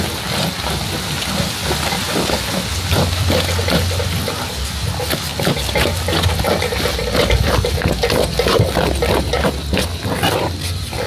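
Thick rice and millet fufu being stirred and turned in a pot: wet, sticky squelches mixed with irregular knocks of the utensil against the pot, ready-cooked and stiff.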